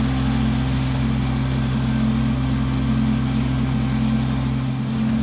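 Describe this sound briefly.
Kubota LX2610 compact tractor's diesel engine running steadily while clearing snow with its snowblower, a constant low hum.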